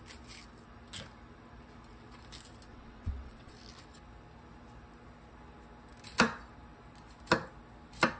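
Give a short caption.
Kitchen knife cutting bell peppers and broccoli on a wooden cutting board: scattered sharp knocks of the blade hitting the board.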